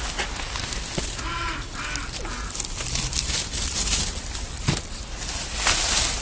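Straw bedding rustling in repeated bursts as piglets move against a lying sow, with a short high-pitched call about one and a half seconds in.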